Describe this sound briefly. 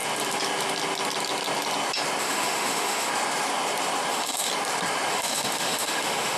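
Aerosol spray can of chassis paint hissing in short, irregular bursts over a steady faint background hiss.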